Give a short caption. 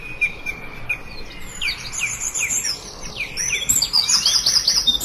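Songbirds singing: fast high trills and runs of quick repeated chirps, in phrases with short lulls between them.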